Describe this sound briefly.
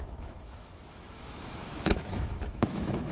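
Aerial fireworks shells bursting one after another at irregular intervals: sharp bangs with a low rolling rumble between them.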